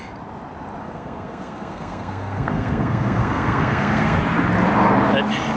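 A road vehicle passing close by: engine and tyre noise builds over a few seconds, with a steady low engine hum under it, and is loudest about five seconds in.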